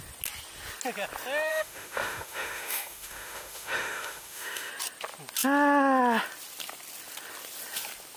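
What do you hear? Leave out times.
Footsteps and rustling in dry grass with small handling clicks, broken by a few short vocal calls.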